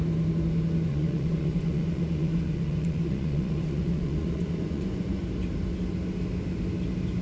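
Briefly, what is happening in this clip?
Boeing 737-800's CFM56-7B jet engines at taxi idle, heard inside the cabin as a steady low drone.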